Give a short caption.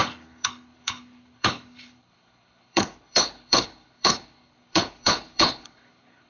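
Hammer blows on a steel bracket clamped in a bench vise.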